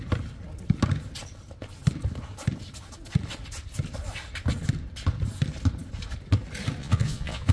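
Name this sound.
basketball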